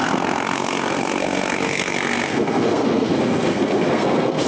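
Modified racing quad (ATV) engine revving hard as it accelerates, its pitch climbing, then running rougher and louder from about two and a half seconds in, with wind on the microphone.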